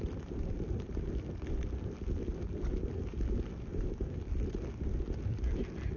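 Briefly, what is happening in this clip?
Wind buffeting the camera's microphone: a continuous gusting rumble that flutters rapidly in loudness.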